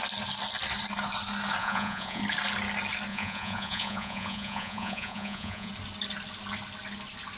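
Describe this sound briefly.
Hot ghee trickling and dripping from a slotted ladle through a steel strainer into a steel pot, with scattered light clicks of the ladle against the pan and strainer.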